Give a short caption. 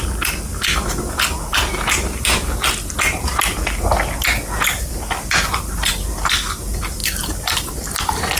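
Close-up mouth sounds of rice and fish eaten by hand.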